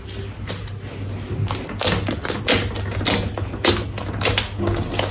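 Slime being worked by hand, giving a run of sharp sticky clicks and pops, about seven spread over a few seconds, the loudest two close together near the middle.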